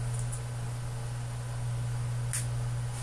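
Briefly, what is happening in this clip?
A few small sharp clicks from a through-hole resistor being handled: its leads bent and the resistor pressed into the holes of a small circuit board.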